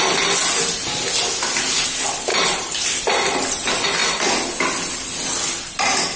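Wooden spatula stirring and scraping chicken in thick masala around a pot as it sautés, with irregular scrapes and knocks every half second or so over a light sizzle.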